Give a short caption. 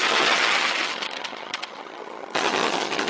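Fireworks bursting overhead.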